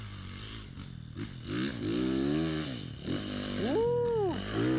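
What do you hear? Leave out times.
Dirt bike engine approaching and getting louder, its revs rising and falling again and again as the rider works the throttle through a berm.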